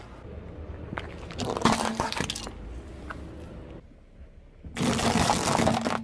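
A car tyre rolling over and crushing small hard objects. There is a burst of crunching and cracking about one and a half seconds in, and a louder, longer crunch from about four and a half to six seconds in.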